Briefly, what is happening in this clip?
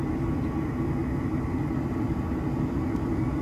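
Airliner cabin noise from a window seat beside the wing: the steady drone of the turbofan engines and airflow in flight, loud and even, with faint steady whine tones over it.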